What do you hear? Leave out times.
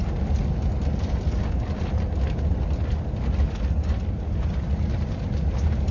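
Steady low rumble of a vehicle driving along a road.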